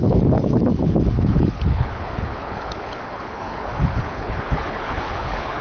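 Wind buffeting the microphone: a loud, gusty rumble for about the first two seconds, then dropping to a steadier, quieter hiss.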